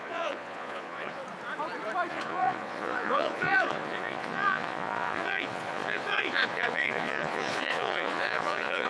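Several players' voices calling and shouting across an open pitch, overlapping and growing busier from about halfway through.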